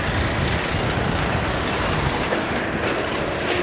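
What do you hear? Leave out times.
Passenger train rolling past, its coaches' wheels running on the rails, with an EMD GP7 diesel-electric locomotive's engine running as it comes by at the rear of the train.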